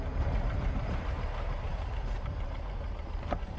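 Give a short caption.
A vehicle engine running steadily at idle, with a low rumble that swells and fades.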